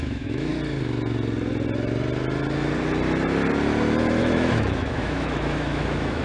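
Motorcycle engine accelerating, its pitch climbing steadily for about four seconds, then dropping abruptly about five seconds in, over a steady rush of wind and road noise.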